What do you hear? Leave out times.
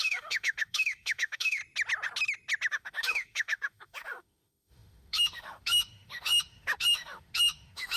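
Grey francolin calling.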